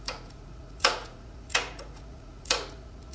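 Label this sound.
ratchet wrench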